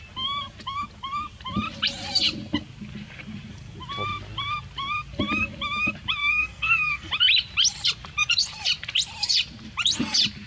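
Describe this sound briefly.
Baby macaque crying.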